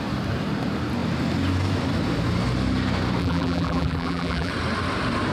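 Steady city traffic noise: a continuous rumble with a low engine hum.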